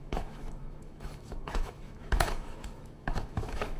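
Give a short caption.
Chopsticks scraping and tapping against a flimsy plastic takeout container as sauced boneless chicken feet are pushed out of it, with the container crinkling.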